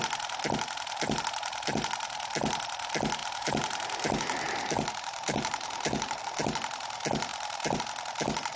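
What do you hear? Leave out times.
Microcosm M17 1.6cc miniature hit-and-miss engine running.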